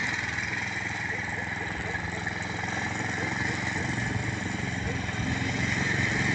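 Small tracked motor pusher (Uragan Taiga snow tug) with its engine running as it drives over snow. The steady engine hum grows slowly louder as it approaches.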